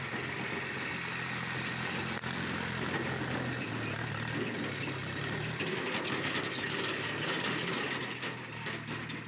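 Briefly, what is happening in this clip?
Diesel tractor engine running steadily under load, hauling a loaded trolley of earth.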